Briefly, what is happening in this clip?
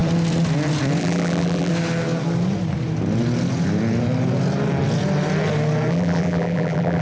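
A pack of race cars on a gravel track, several engines revving at once, their pitches rising and falling over one another.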